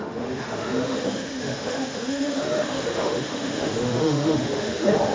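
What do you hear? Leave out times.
Murmur of several people talking in a room, over a steady high whir from a small electric motor.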